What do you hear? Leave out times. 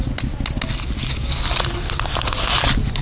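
Plastic lollipop wrappers being handled: scattered sharp clicks and crinkles.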